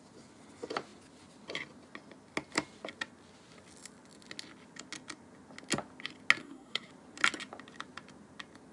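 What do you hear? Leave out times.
Small clicks, ticks and scrapes of a precision screwdriver working the tiny screws of a Nikon Z50's rear screen assembly, with fingers handling the plastic and metal parts.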